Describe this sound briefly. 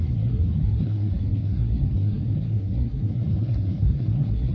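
Steady low rumble inside the cabin of a Boeing 777-300ER climbing after takeoff: its GE90-115B engines at climb thrust and the rush of air along the fuselage.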